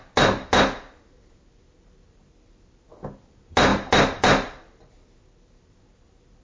180604 Door knocks, brass knocker, foley
Various knocks with brass knocker on wooden front door of house.
door, foley, brass, knocker